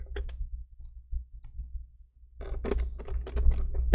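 Light clicks and taps of a screwdriver and fingers on a laptop's base as the battery screws are put in. A few clicks come at the start, then a pause of about two seconds, then a busy run of clicking with one sharper click near the end.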